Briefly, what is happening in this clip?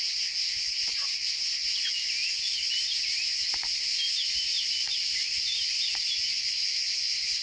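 Steady high-pitched insect chorus of meadow crickets or grasshoppers.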